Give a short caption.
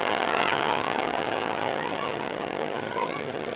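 Spectators chattering.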